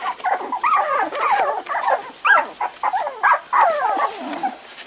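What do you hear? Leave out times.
Four-week-old Parson Russell Terrier puppies whining, yipping and play-growling as they tussle.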